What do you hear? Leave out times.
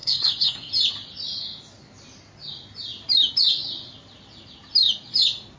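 Lombok white-eye (pleci) singing in full voice: rapid runs of high chirps in short bursts, one after another with only brief gaps.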